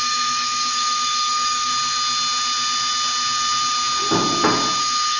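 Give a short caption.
Small 12 V DC blower fan running steadily at high speed: an airy hiss with a high, even whine. A few light knocks of handling come through during it.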